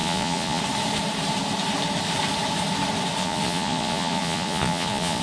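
Steady low hiss with a faint, even hum underneath, unchanging throughout, with one small tap about four and a half seconds in.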